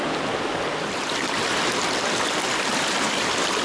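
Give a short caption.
Small rocky creek running over stones and riffles.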